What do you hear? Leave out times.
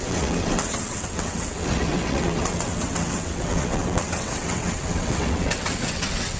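CSX freight cars rolling past close by, with a continuous rumble and the wheels clicking and clattering over the rails.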